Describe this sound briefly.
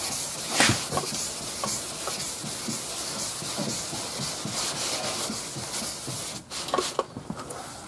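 Sandpaper wet sanding primer on a car body panel.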